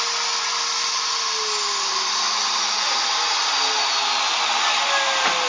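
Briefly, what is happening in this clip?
Wood router on a CNC machine running and cutting through a pine board, a steady high whine over a rushing cutting noise.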